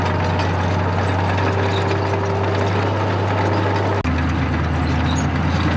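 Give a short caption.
Crawler bulldozer's diesel engine running steadily at constant speed.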